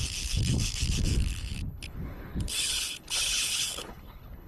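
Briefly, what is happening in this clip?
Fly reel's ratchet drag rattling in long runs, broken by short pauses, as a big rainbow trout pulls line off the reel.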